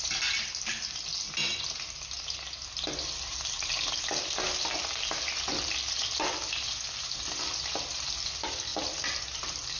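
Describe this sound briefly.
Sliced onions sizzling in hot oil in a pan, with a spoon scraping and clinking against the pan as they are stirred.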